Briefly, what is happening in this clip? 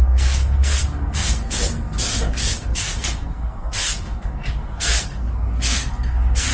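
Compressed-air paint spray gun hissing in about two dozen short trigger bursts.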